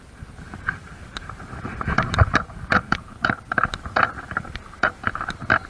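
Footsteps on a gritty flat roof: sharp, irregular steps about two or three a second that start about two seconds in, after a quieter opening.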